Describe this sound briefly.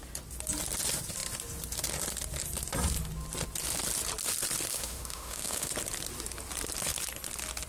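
Thin plastic bags and the plastic wrap of a pack of toilet rolls crinkling and rustling in irregular bursts as a cat scrambles among them and the pack is shifted about.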